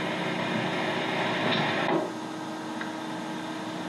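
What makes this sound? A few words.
hatchet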